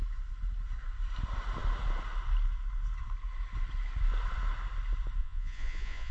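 Small waves washing onto a pebbly shore, swelling and falling back every couple of seconds, over a low rumble of wind on the microphone.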